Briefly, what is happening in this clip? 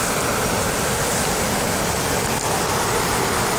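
Steady outdoor background noise: an even hiss with a low rumble underneath, unchanging throughout, with no distinct events.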